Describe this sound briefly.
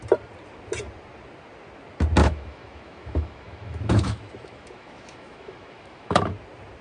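Irregular knife knocks on a chopping board while vegetables are cut up for a stew, about eight or nine sharp knocks spread unevenly, a few of them heavier thumps.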